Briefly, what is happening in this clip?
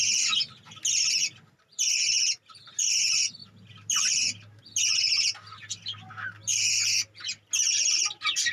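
A flock of budgerigars chattering: many short, high chirps and squawks overlapping in quick succession.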